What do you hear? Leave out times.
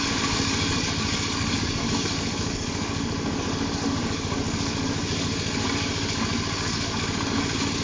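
Small engine of a corn sheller running steadily, with a few low thumps now and then.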